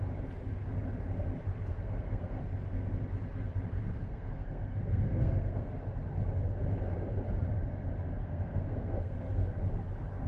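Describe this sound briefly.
A moving passenger train rumbling along the track, heard from on board.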